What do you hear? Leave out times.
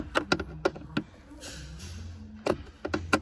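Socket ratchet with a long Torx bit clicking as it is worked back and forth to undo a glove-box screw.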